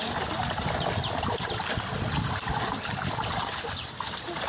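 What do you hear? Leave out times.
Many fish crowded in a drawn-in net, flapping and splashing at the pond's surface in a continuous patter of small splashes.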